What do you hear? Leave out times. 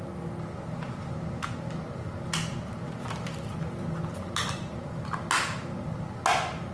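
Sharp plastic clicks and snaps of a Blu-ray disc going back onto its case's hub and the blue plastic case being shut and set down.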